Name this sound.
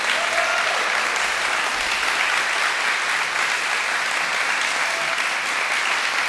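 applause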